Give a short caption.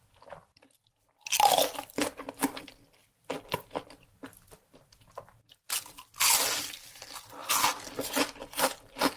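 Close-miked eating sounds.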